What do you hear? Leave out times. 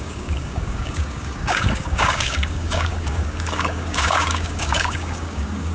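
Shallow water splashing and sloshing as hands swish a mesh net bag through it.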